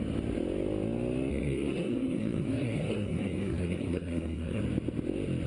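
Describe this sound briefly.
KTM enduro motorcycle engine being ridden hard on a rough dirt track, its pitch rising and falling again and again with throttle and gear changes, with occasional clatter from the bike over bumps.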